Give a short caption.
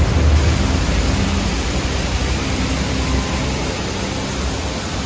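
Dark boat ride ambience.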